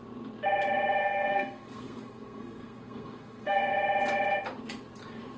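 Telephone call ringing tone: two rings of about one second each, three seconds apart, each a steady chord of several pitches. It is the sign of an outgoing SIP call from the emergency interphone ringing through to the video phone before it is answered.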